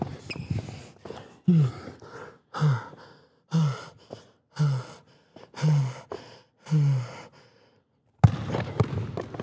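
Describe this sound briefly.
Sounds of a one-on-one basketball game on an indoor court: scattered sharp clicks and knocks of feet and ball.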